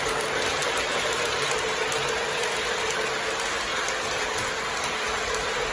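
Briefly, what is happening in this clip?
Lionel Legacy Southern 4501 Mikado O-gauge model steam locomotive and its passenger cars running along three-rail track: a steady rolling noise with faint irregular ticking of wheels over the rails.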